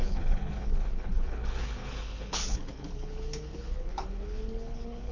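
Solaris Urbino 18 articulated city bus pulling away from a stop, heard from the driver's cab: a steady low rumble, a short hiss of air about two seconds in, then a rising whine as the bus picks up speed, with a few sharp clicks from the turn indicator.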